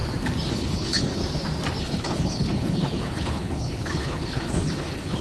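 Friesian horse in harness pulling a four-wheeled carriage over arena sand: a steady low rumble of hooves and wheels with a few light knocks, and faint high chirps above it.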